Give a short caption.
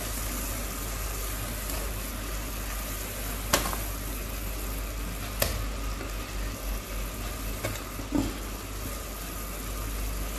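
Sugar syrup boiling steadily in a pot.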